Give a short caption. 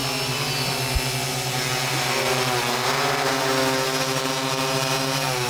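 A small quadcopter drone's electric motors and propellers whirring as it lifts off and hovers, with a steady pitched buzz.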